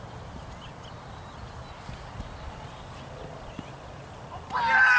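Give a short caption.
Low, steady outdoor rumble.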